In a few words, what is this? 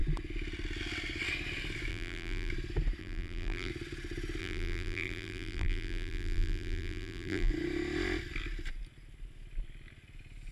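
motorcycle engine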